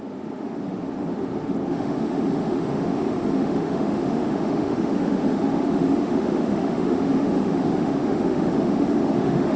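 Steady low rushing background noise with no distinct events, swelling up over the first two seconds and then holding even.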